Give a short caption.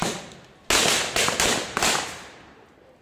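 Firecrackers going off on the ground in two quick volleys of sharp, crackling bangs, throwing sparks.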